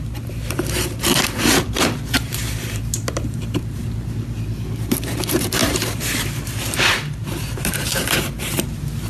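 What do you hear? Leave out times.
A pocket knife slitting the packing tape and seams of a cardboard box, with the tape tearing and the cardboard scraping in short, irregular strokes.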